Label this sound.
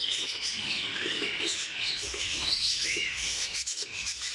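budgerigar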